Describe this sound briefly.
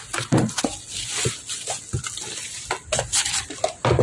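Cardboard box and bubble-wrap packaging being handled and pulled open: crinkling, rustling and scraping with many scattered small clicks.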